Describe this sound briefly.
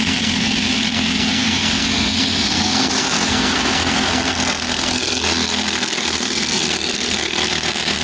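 A pack of small dirt-track race cars running laps together, their small engines making a continuous high buzz that swells and fades as the cars pass.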